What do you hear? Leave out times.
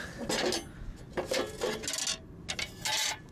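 A portable metal barbecue grill (mangal) being handled, its metal parts clattering and scraping in a string of irregular knocks.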